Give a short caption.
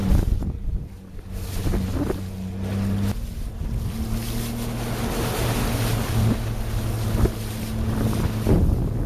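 A small motorboat's engine running steadily at cruising speed.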